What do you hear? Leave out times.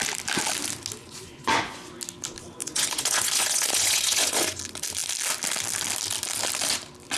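Clear plastic wrapper of a basketball trading card pack crinkling and tearing as hands rip it open and work the cards out.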